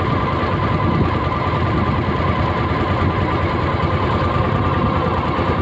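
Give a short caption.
Boat engine running steadily, a constant engine noise with a steady whine on top.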